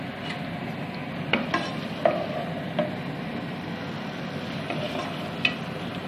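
Chopped onions and green chillies sizzling in hot oil in a pot, stirred with a wooden spoon that knocks against the pot a few times, most sharply about 1.5 seconds in and again near the end.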